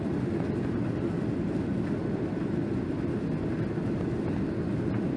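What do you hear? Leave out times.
Steady roar of a Boeing 737-900ER's CFM56-7B engines and rushing air, heard from inside the cabin over the wing as the jet climbs after takeoff.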